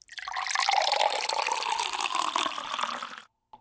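Water pouring for about three seconds and stopping abruptly. Near the end comes a short click, followed by a faint, steady ringing tone.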